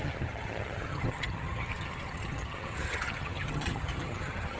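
Shallow seawater sloshing and swirling over rocks, with wind rumbling on the microphone and a few sharp clicks.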